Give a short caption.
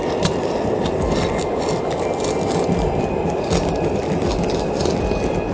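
Hot air welder's blower running steadily as it heats the back of a self-adhered membrane patch, with scattered light clicks and crackles from a hand roller pressing the granulated cap sheet.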